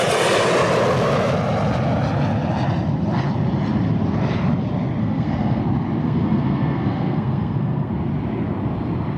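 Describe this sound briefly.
Airplane flying past.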